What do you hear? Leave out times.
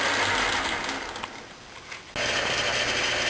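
Logan 10-inch metal lathe running with its change gears exposed, a steady mechanical whir and rattle.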